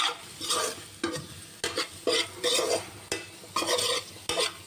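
Metal spatula stirring and scraping onions, capsicum and ground spices frying in butter and oil in a pan. Sharp knocks of the spatula against the pan come about one to two a second over a light sizzle. This is the stage where the masala is cooked through before the bhaji goes in.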